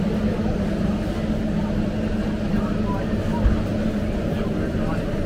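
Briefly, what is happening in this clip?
Busy warehouse-store ambience: a steady low hum with indistinct voices of shoppers in the background and an occasional faint click or knock.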